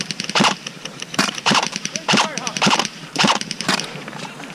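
Airsoft rifle firing single shots, about eight sharp cracks at uneven intervals over four seconds, then stopping.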